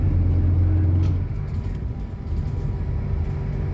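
Scania DC09 five-cylinder diesel of a city bus, heard from inside the bus, pulling under load with a strong low hum. Just after a second in there is a click and the engine note drops, and it carries on running more quietly.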